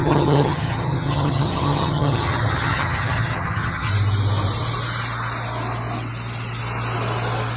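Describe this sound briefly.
Pressure washer's jet of water spraying against a jet ski's fibreglass hull, stripping off grime: a steady hiss over a low hum.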